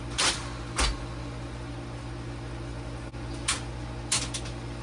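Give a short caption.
Sharp knocks and clatter of cookware and storage being handled while a pressure cooker is fetched. There are four knocks.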